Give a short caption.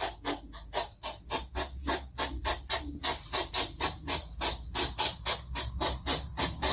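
Hedgehog huffing.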